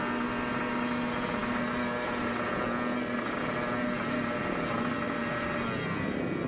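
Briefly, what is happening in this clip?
Kawasaki Ninja motorcycle engine running hard through an Aitech aftermarket exhaust while riding.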